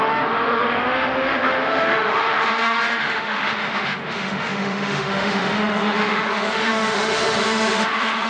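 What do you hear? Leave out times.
A pack of race cars running past at speed, several engines sounding at once, their pitches rising and falling as they accelerate and lift through the corners.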